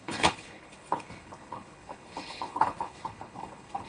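Wire whisk clinking and scraping against a bowl while stirring powdered-sugar glaze, light clinks about three to four a second after one louder knock about half a second in.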